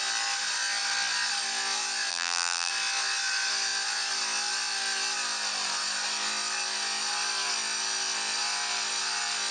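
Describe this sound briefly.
Electric wet tile saw running steadily as its blade grinds through a floor tile fed along the sliding table. It makes a constant gritty hiss over the motor's hum.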